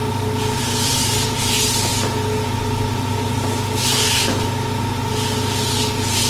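Dress shoes sliding and scuffing across a stage floor in about six separate slow slides, the sound of feet gliding through an airwalk turn. A steady electrical hum runs underneath.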